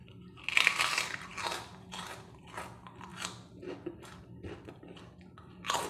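A bite into a plain, dry kerupuk (puffed cracker), with a loud crunch about half a second in, then crunchy chewing in quick short strokes, and another loud crunch near the end.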